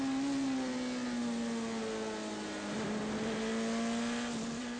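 Turbocharged Ford BDT four-cylinder engine of a Cheek C288 Group C2 prototype at racing speed, heard from inside the cockpit, holding a nearly steady high note that dips briefly about three seconds in. The engine runs with an air restrictor on the turbo and is down on power.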